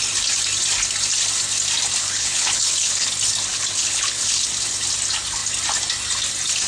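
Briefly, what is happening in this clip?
Kitchen tap running full onto a plate in a sink.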